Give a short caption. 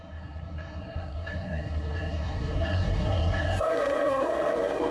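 Norfolk Southern SD70M freight locomotive pulling its train past, the diesel engine drone steady underneath.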